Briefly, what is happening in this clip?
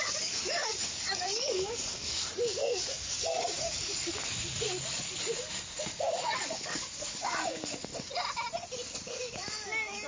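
Young children's voices at play in the snow: short calls, shouts and squeals, scattered through the whole stretch.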